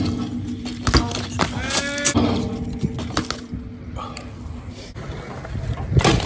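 BMX bike striking a metal handrail with a loud clank at the start and a ringing tone after it, then knocks of tyres and frame on concrete. A short wavering voice-like call about one and a half seconds in, and a cluster of clattering knocks near the end as a bike lands on a ledge.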